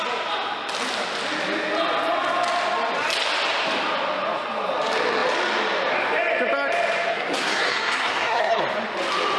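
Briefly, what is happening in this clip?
Ball hockey play in an arena: sharp, irregular knocks of sticks, ball and boards ringing through the hall, with players shouting.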